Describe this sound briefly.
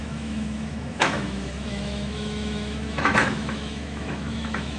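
JCB tracked excavator's diesel engine running steadily while the bucket digs.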